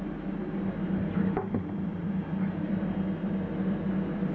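A plastic bucket lid being handled and set on a plastic bucket, with a couple of sharp knocks about one and a half seconds in, over a steady low hum.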